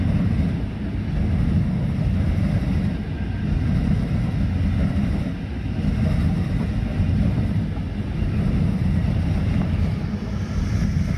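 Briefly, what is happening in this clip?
Convoy of Class 66 diesel-electric locomotives running light.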